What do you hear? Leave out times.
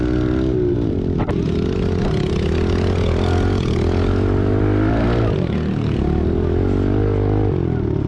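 Several pit bikes racing, their engines revving up and dropping off again and again as the riders accelerate and back off around the track.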